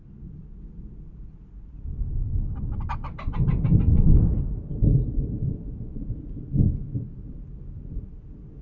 Whitehill, Nova Scotia, CANADA
A thunder storm moves in from the South East into rural Nova Scotia. Recorded on the North Side of a barn with free range chickens nearby.June 18th 2010. Recordist, Mark Brennan of Wild Earth Voices.
World Listening Day
NS, Canada, 18 July 2010